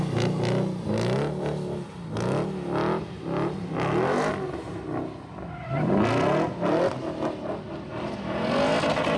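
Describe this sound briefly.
Drift cars, a Volvo 240 estate among them, revving hard.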